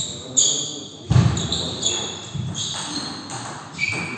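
Sports shoes squeaking on a hall floor, a handful of short squeaks, with one dull thump about one and a half seconds in.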